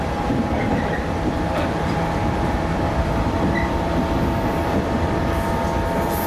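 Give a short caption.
Running noise heard inside a JR 115 series electric train car at speed.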